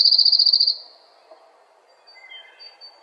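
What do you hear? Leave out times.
An insect trill.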